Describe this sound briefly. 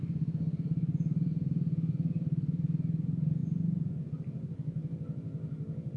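A small engine running steadily with a fast, even pulse.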